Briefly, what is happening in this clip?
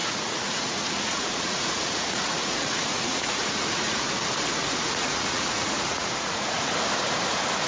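Steady rush of river water spilling over a weir and through rapids, mixed with falling rain.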